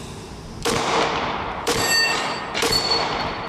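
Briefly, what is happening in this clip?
Glock 43 9mm subcompact pistol fired at steel Texas Star plates 15 yards away.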